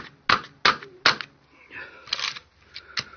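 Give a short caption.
Hammer blows on a piece of microwave-transformer steel used as a wedge on the transformer's steel core, driving it in to split the core open.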